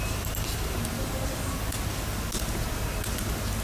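A few scattered computer keyboard keystrokes, sharp quiet clicks at irregular spacing, the loudest about two and a half seconds in.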